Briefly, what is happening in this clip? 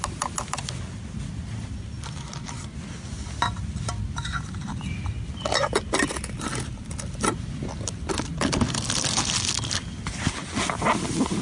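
A plastic spoon stirring beans in a metal camping pot, scraping and clicking against the pot's side.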